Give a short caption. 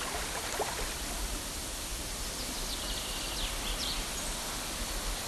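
Outdoor ambience of running water, with a few short high bird chirps.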